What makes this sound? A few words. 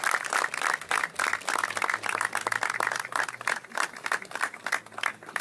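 crowd clapping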